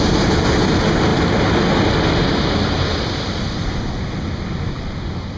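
Ocean surf: a small wave breaks close to shore, and its wash hisses and slowly fades over the next few seconds.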